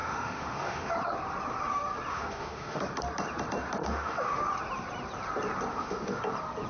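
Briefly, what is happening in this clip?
A large flock of white chickens clucking together in a steady, dense chatter, broken by scattered sharp taps and knocks.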